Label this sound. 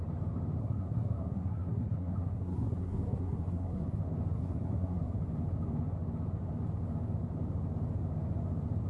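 ship engine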